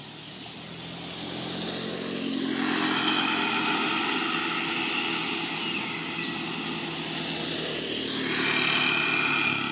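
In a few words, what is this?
vehicle engine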